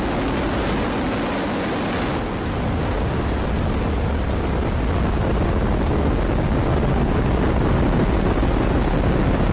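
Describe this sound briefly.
Roar of the Ares I-X's solid rocket motor during the climb after liftoff, a steady rushing rumble.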